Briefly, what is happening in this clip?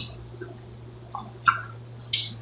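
Close-up sounds of eating watery rice by hand: fingers squishing rice in water in a steel plate and soft wet chewing clicks.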